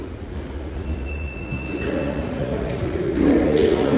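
Indistinct voices echoing in a large hall, growing louder in the second half, with a brief thin high squeak about a second in.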